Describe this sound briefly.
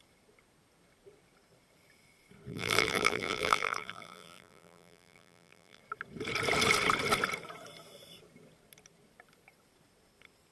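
A scuba diver's regulator exhausting bubbles underwater.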